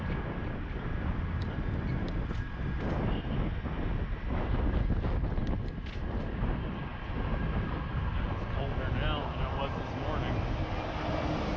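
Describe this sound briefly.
Wind buffeting a bicycle-mounted action camera as it rides along, over steady road rumble with scattered rattles and clicks.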